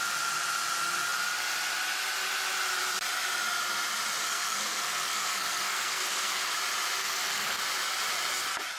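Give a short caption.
Corded electric chainsaw cutting a rotting log, its motor running with a steady whine.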